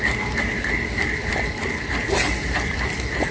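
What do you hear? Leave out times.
Fishing reel being cranked to bring in a just-cast lure: a steady, gently pulsing whirr with faint ticks, over a low background rumble.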